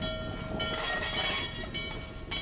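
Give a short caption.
Norfolk & Western 611, a J-class 4-8-4 steam locomotive, drawing near and passing close.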